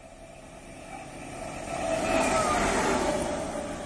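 Diesel locomotive running light past at speed. Its engine and wheels grow louder, peak as it passes about two seconds in, and fade away, with the engine's pitch dropping as it goes by. Heavy low rumbles come near the end.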